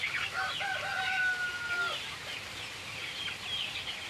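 A flock of chickens calling, with many short high calls throughout. About half a second in, a rooster crows once, a held call of about a second and a half that drops at the end.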